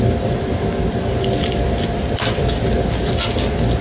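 A taiyaki pulled apart by hand: small crackles of its crisp crust tearing around the red bean paste, with a sharp crack about two and a half seconds in and a few more about a second later, over a steady low room hum.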